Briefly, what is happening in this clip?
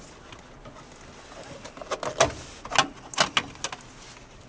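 Irregular clicks, clinks and knocks of hand tools and small metal fittings being worked at a KamAZ 4310 truck's dashboard.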